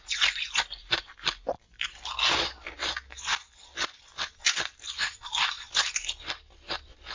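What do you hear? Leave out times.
Close-miked biting and chewing of frost-coated ice balls: a dense, continuous run of crisp crunches and crackles as the ice breaks between the teeth.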